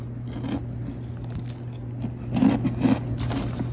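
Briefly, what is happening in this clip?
Chunks of Argo cornstarch, baked hard in the oven, crunching and crumbling as they are pressed and scooped.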